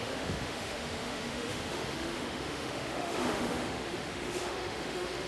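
Steady rushing background noise of a workshop. A faint steady hum comes in past the middle, from the tensile testing machine's drive slowly stretching a fabric strip during the test.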